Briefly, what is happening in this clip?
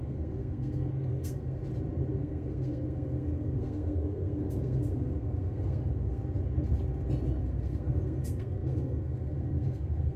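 Diesel railcar running along the line: a steady low rumble of engine and wheels on rail, with sharp clicks now and then.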